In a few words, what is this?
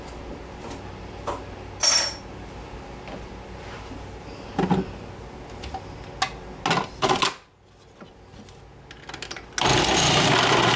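food processor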